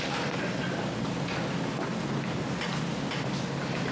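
Room tone with a steady low hum, a brief rustle at the start, and scattered faint clicks at irregular intervals.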